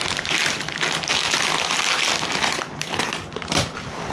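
Clear plastic packaging bag crinkling and crackling as it is pulled open by hand. The crinkling dies down near the end.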